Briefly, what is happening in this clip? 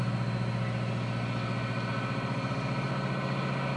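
Steady low hum of a car idling, heard from inside the cabin, while a freight train of loaded grain hopper cars rolls past at the crossing, the level slowly swelling and easing.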